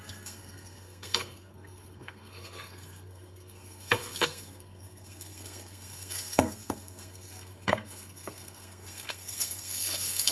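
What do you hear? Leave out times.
Stainless steel mixing bowl and utensils handled while mixing a pork marinade.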